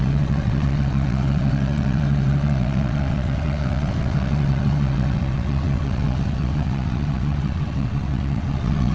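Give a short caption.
Engine of a dump truck loaded with crushed stone, running as the truck creeps forward slowly over a soft, muddy dirt track.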